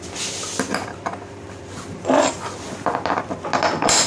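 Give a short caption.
Metal parts and tools being handled on a workbench: irregular light clicks and clinks.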